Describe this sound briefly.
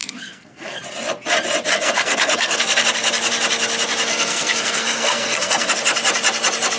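A tool abrading wood with fast, even strokes, as in rasping or sanding, with a steady hum underneath in parts and a few brief breaks.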